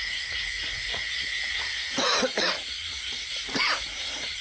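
A person coughing in four short, harsh coughs: two close together about two seconds in, then two more singly near the end. Insects chirr steadily underneath.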